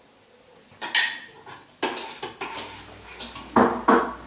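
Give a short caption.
A metal utensil whisking flour and cream in a ceramic mug.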